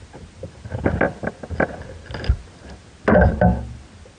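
Scattered knocks and clicks of a rod and gear against a kayak while a caught largemouth bass is handled, then a louder double thump a little past the three-second mark.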